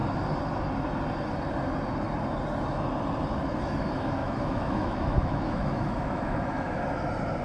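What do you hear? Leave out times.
Beryl Spring's steam vent and violently boiling pool roaring steadily: a continuous rushing hiss of escaping volcanic steam and agitated near-boiling water.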